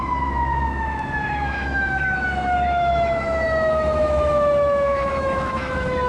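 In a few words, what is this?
siren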